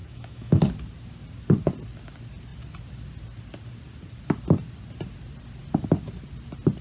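Black patent Christian Louboutin Iriza stiletto pumps clicking on a plank floor as the wearer steps about: sharp knocks, mostly in quick pairs, a second or more apart, with quiet between.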